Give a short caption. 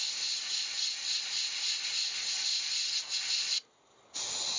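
Airbrush spraying paint at low air pressure.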